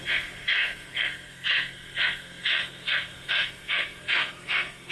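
Simulated steam exhaust chuffing from a TT-scale model steam locomotive's sound module, in an even beat of about two to three chuffs a second as the engine hauls its wagons.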